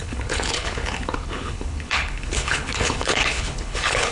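Plastic bag of frozen meatballs crinkling as it is handled and tipped over a plate, with a few short sharp ticks, the clearest about two seconds in.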